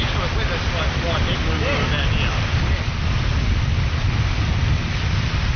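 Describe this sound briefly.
Outboard motor running steadily as the boat travels at speed, with wind buffeting the microphone and the rush of the wake.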